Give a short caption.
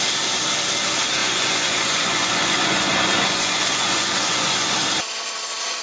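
Large band saw ripping lengthwise through a thick timber beam: a steady hiss of the blade in the wood over the machine's hum.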